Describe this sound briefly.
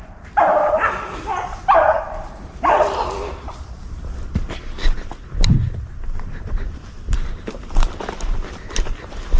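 Footsteps crunching irregularly through dry leaf litter and brush.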